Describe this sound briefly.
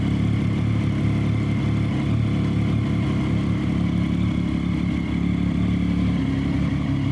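Triumph Daytona 675R's 675 cc inline-three engine idling steadily, running with its cooling system freshly refilled after a full coolant change.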